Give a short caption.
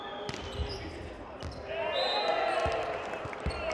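Volleyball hall sound.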